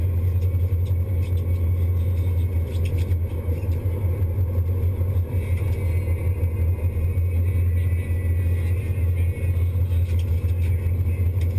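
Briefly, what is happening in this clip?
Sportfishing boat's inboard engines running at a steady low drone under the cockpit.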